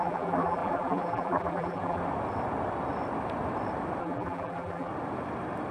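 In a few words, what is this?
vehicle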